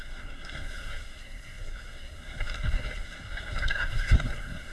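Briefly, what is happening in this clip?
Wind buffeting the microphone and the low rumble of a mountain bike riding down a rough dirt singletrack, with frequent knocks and thumps as the wheels hit bumps and roots.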